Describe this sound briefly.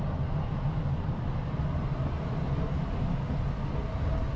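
Steady low rumble inside a carriage of the Sunrise Izumo sleeper train, a JR 285 series electric multiple unit, with a faint steady whine above it.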